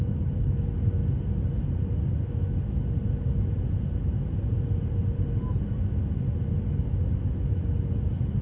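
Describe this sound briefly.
Steady airliner cabin noise during the descent to land: the jet engines and rushing air make a constant low rumble with a few steady hums, heard from inside the cabin.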